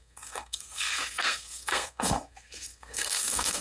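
A page of a large hardcover picture book being turned by hand: several papery swishes and rustles, with a soft thump about two seconds in.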